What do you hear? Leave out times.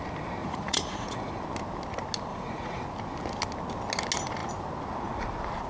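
A few sharp, scattered metallic clicks and clinks of tree-climbing hardware (carabiners and rope devices on a harness) as the climbing ropes are handled, over a steady background hiss.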